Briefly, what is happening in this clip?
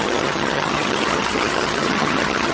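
River water rushing over boulders through whitewater rapids close by, a steady loud rush with no change.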